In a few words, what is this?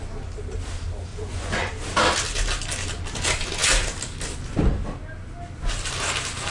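foil wrapper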